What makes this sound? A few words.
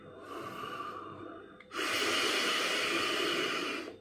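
vaping breath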